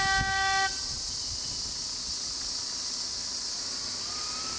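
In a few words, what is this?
car horn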